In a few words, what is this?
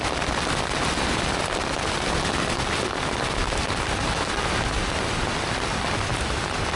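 rain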